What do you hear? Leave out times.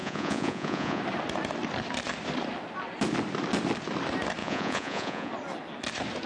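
Fireworks display.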